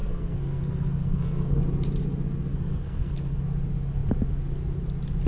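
A steady low rumble with a constant hum under it and a few faint clicks, cutting off abruptly with a click near the end.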